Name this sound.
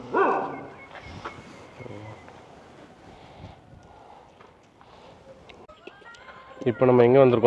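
coconut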